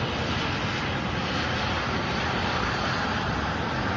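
Airbus A330 airliner's jet engines making a steady rushing noise as the airliner rolls down the runway on its landing roll.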